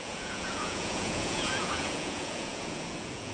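Ocean surf washing in around rocks: a steady rush of water that swells to its loudest about two seconds in.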